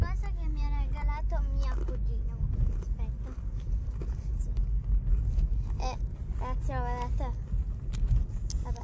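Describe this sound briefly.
Steady low rumble of a moving car heard from inside the cabin, with voices talking over it at intervals.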